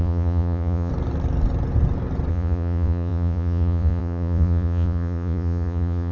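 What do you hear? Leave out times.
An engine running steadily at idle, a low even hum that holds the same pitch throughout.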